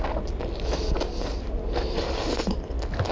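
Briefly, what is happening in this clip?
A person chewing and biting crispy pata, deep-fried pork knuckle, the crackling skin crunching between the teeth in many small irregular crunches.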